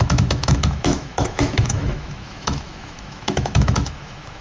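Typing on a computer keyboard: a fast run of key clicks over the first couple of seconds, a single keystroke about halfway, and another short run near the end.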